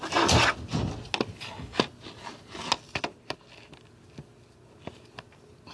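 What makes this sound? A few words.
knocking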